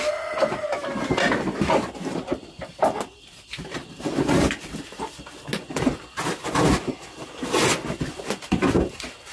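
A rooster's crow trailing off at the start, then scattered short knocks and scuffs, the sharpest about a second in.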